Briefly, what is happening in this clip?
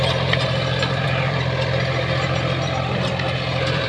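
New Holland 4WD tractor's diesel engine running steadily under load while pulling a Shaktimaan rotavator through the soil, with the churning of the rotavator.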